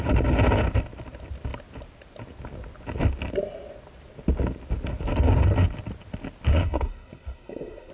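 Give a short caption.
Underwater sound of a river picked up through a submerged camera housing.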